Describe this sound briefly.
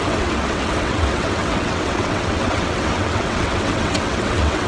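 Heavy rain falling, a steady even hiss, with a few faint clicks over it.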